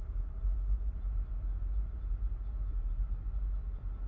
Lithuania, Kloviniai, cell tower's cable
cell tower's support cable recorded with contact microphones
3 July 2013, ~15:00